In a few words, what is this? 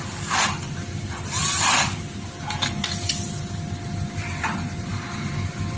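cordless drill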